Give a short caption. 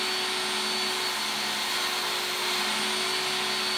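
Work Sharp Ken Onion belt sharpener running steadily, its abrasive belt grinding against a steel machete blade with a continuous whirring hiss.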